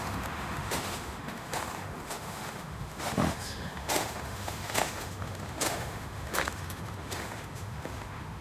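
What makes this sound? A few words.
footsteps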